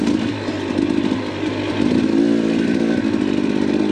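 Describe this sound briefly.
Dirt bike engine running at low speed on single track, the revs rising and falling as the throttle is worked.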